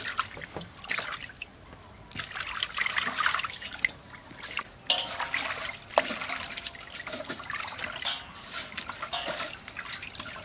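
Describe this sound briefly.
Water sloshing and splashing in a stainless-steel basin as hands rub and rinse raw chicken gizzards, with drips and trickles throughout.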